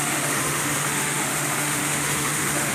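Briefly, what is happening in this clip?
Rice combine harvester running steadily under load while it harvests: a loud, even engine drone over a dense mechanical rush that holds without change.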